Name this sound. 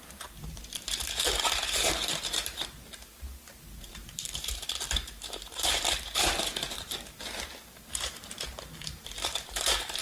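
card pack wrapper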